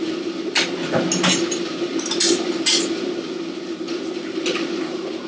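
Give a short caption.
Kitchenware clinking and clattering as it is handled.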